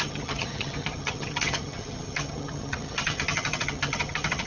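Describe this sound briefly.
Typing on a computer keyboard, in three runs of rapid key clicks with scattered single keystrokes between them.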